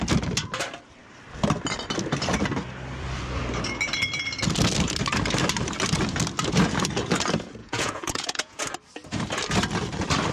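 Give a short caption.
Empty plastic drink bottles and aluminium cans clattering and crinkling as they are handled and dropped into a plastic tote, a dense run of clinks and rattles with short pauses.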